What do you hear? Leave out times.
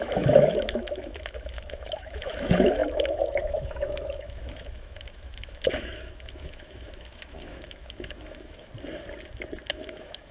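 Muffled underwater water noise heard through an action camera's waterproof housing.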